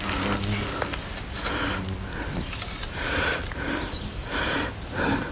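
Insects singing a steady, high-pitched drone, with a fainter pulsing call repeating about twice a second.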